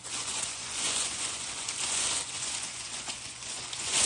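Steady rustling and crinkling of plastic packaging as squishies wrapped in plastic are handled and rummaged through in the grab bag.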